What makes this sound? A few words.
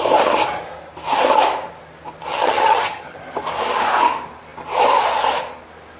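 trowel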